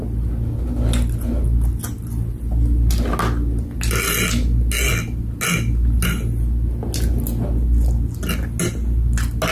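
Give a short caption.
Close-miked eating: instant noodles and meat being chewed with many wet mouth clicks and smacks in irregular clusters, and a fork clinking and scraping on the tray. A steady low hum runs underneath.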